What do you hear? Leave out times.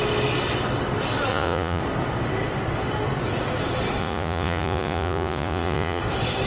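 Steel wheels of a slow-moving industrial shunting train squealing on a tight curve.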